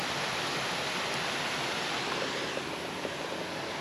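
Steady rush of water from a small waterfall spilling over rocks into a river pool, dulling a little after about three seconds.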